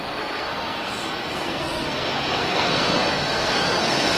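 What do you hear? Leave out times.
Boeing 767-300ER jet engines on final approach, flying low past.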